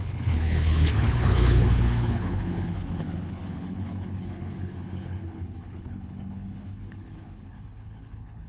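A car passing on the nearby road: its engine and tyre noise grow louder to a peak about one and a half seconds in, then fade slowly away.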